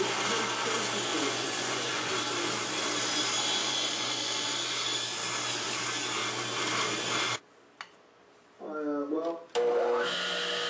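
Table saw running and ripping a thin strip of wood, a loud steady whir that cuts off abruptly about seven and a half seconds in. After a short lull, a radial arm saw runs with a steady whine.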